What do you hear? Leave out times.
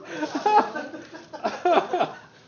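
Men laughing.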